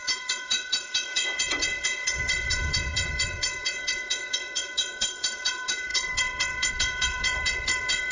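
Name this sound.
crossing bell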